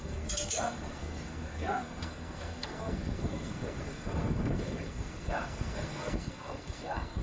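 Short, scattered voices over a low steady rumble, with a brief metallic clink about half a second in.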